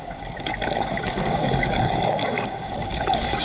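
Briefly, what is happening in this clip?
Scuba diver breathing through a regulator underwater.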